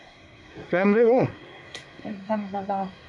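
A woman laughs briefly about half a second in, followed by a few quiet spoken words, over a faint steady electrical buzz.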